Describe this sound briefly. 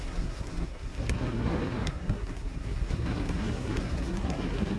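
Mountain bike rolling fast down a dry, stony dirt trail, with wind buffeting the microphone and the tyres rumbling over loose gravel.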